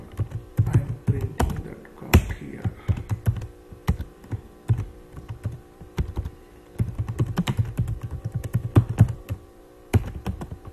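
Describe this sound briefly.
Typing on a computer keyboard: runs of quick, irregular keystrokes with a few short pauses.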